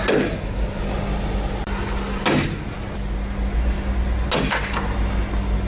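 Sledgehammer blows on a steel tool held against a truck chassis's steel spring hanger bracket: three heavy metallic strikes about two seconds apart, the last with a quick second knock.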